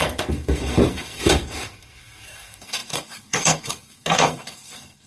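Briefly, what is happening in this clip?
Aerated concrete blocks and firebricks being set down and shifted on a workbench.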